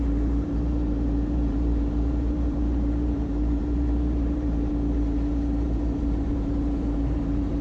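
2018 Massey Ferguson 1526 compact tractor's three-cylinder diesel engine running steadily as the tractor drives, with a steady hum held at one pitch over a low rumble.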